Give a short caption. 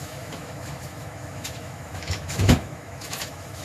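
Covered pot of beef stew simmering on a gas stove.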